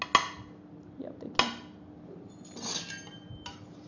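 A few sharp knocks of a metal palette knife against a plastic-backed silicone fan mould and a marble worktop, with a short scrape about three seconds in, as excess chocolate is scraped off the mould.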